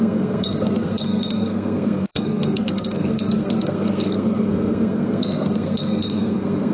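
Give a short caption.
Clusters of light glassy, metallic clinking over a steady low hum.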